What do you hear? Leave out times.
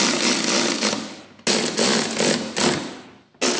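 Cordless impact tool hammering in the coarse-thread screws that hold a mass airflow sensor, in three runs that start abruptly.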